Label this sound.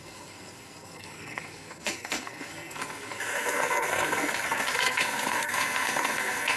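faucet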